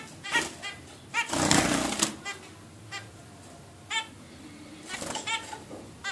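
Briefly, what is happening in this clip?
Zebra finches calling from the nest.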